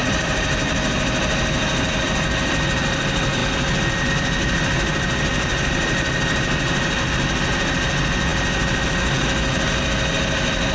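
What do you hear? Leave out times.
Bell helicopter's engine and rotor heard from inside the cabin in cruising flight: a steady low drone with constant whining tones above it.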